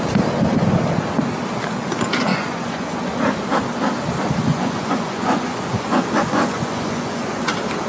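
Honey bees buzzing steadily around an open hive being worked with a smoker, with a few light clicks and knocks from the hive frames.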